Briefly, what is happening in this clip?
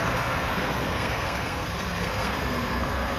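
Steady drone of heavy trucks' diesel engines idling in a parking lot, with no sudden sounds.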